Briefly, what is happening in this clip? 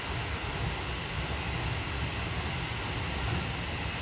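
Running sound of a Keio 7000 series electric train with Hitachi IGBT inverter drive, heard inside the passenger car at speed: a steady rumble of wheels and running gear.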